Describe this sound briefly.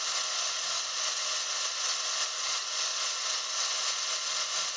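Milling machine spindle spinning a single-point fly cutter while it thread mills a slender part: a steady high machine whine with a cutting hiss, growing slowly louder over the cut.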